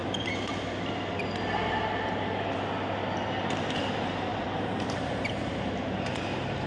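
Badminton hall ambience: a steady hum, with sharp ticks of rackets hitting the shuttlecock and a few short squeaks of shoes on the court floor.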